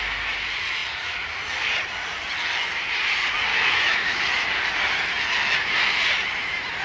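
A large flock of white cockatoos screeching together as it takes flight, a dense, unbroken din of overlapping calls with a low rush at the start.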